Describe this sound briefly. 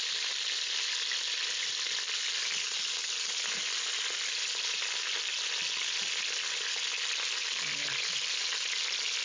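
Pork tails sizzling as they brown in hot olive oil in a pressure cooker pot: a steady, loud frying hiss while the pieces are turned.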